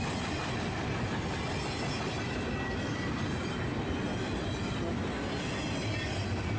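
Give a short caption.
A freight train's cars rolling steadily past close by, with a continuous rumble and thin, steady high-pitched wheel squeal.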